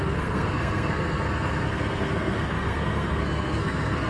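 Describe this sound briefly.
A New Hira self-propelled combine harvester running while it harvests: its engine and threshing machinery make a loud, steady drone that slowly grows fainter.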